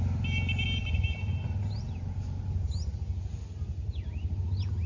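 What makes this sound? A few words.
engine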